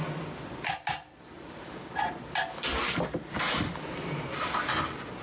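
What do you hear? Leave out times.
Scattered small clicks, taps and scrapes of hand tools handled and set down on a workbench during desoldering, with a few short rough scraping stretches.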